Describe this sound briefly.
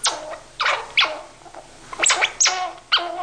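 Baby squirrel fussing.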